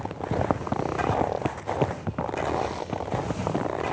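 Skis crunching and scraping on groomed snow, step by step, as a skier side-steps up a slope with the skis edged into the hill. Faint and irregular.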